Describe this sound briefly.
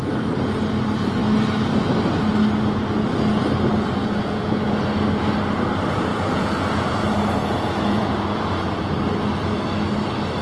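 Union Pacific diesel locomotive crossing a steel girder railroad bridge.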